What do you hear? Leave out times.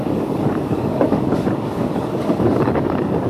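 Passenger train running along the track, heard from an open carriage window: a steady rumble of wheels on rail with wind buffeting the microphone.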